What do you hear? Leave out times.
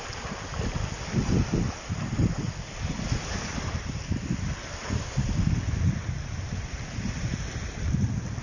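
Wind buffeting the phone's microphone in uneven gusts, with small waves washing at the shoreline underneath.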